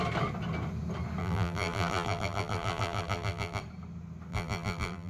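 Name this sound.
hydraulic breaker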